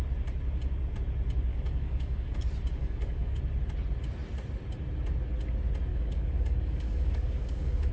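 Car engine idling with a steady low rumble, heard from inside the cabin, with a faint, even ticking above it.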